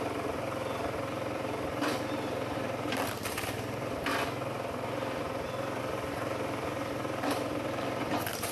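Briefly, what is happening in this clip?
Kinetic Super Split log splitter's small engine running steadily on its open belt-and-pulley drive.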